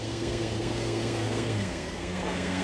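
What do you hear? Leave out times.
Mitsubishi Triton 4WD ute's engine pulling up a sandy track and driving close past.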